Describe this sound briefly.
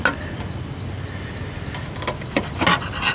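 Scattered sharp clicks and clinks of small hard objects being handled.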